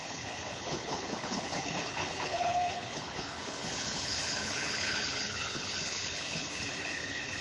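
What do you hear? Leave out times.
Regional passenger train of MDVC coaches running along the platform, with a steady rolling rumble of wheels on rail.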